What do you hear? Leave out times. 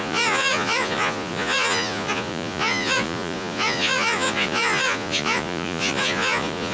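Black skimmer colony calling.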